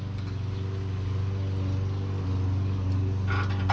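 Steady low motor hum, even in pitch throughout, with a few faint clicks near the end.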